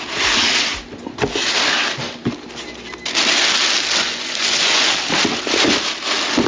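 Packaging being handled and unwrapped: bursts of crinkling and rustling, each a second or two long, broken by small sharp crackles.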